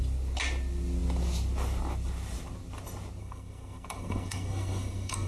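Allen key and Harley-Davidson gear-shift lever clicking metal on metal as the lever's pinch bolt is worked: one sharp click about half a second in, then three lighter clicks from about four seconds in, over a steady low hum.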